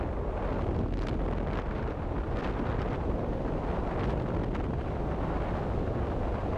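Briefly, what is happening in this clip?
Freefall airflow blasting over the camera microphone: a loud, steady rush of wind noise with no letup.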